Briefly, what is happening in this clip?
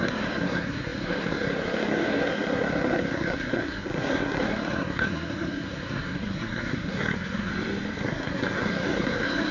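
Dirt bike engine running under load along a rough trail, its pitch rising and falling repeatedly as the throttle is opened and closed.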